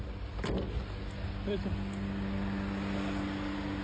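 Car engine rumbling steadily. About a second in there is one short loud sound, and from about halfway a long, steady, low two-note tone is held.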